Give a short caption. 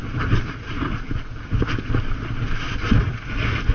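Muffled rumble and wind noise on a GoPro Hero 3 worn by a rider on a walking horse, with irregular knocks and clicks from the jolting ride.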